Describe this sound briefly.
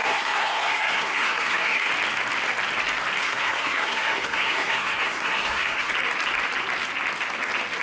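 A large crowd applauding steadily, a dense, even clapping.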